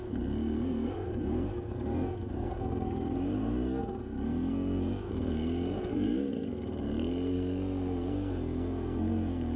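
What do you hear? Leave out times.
Beta enduro motorcycle engine revving hard and unevenly under load on a steep rocky climb, the revs rising and falling again and again.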